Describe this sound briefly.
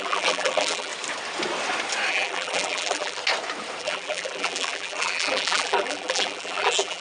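Scattered knocks, taps and rustles from handling a large freshly cut yellowtail against a boat's plastic deck.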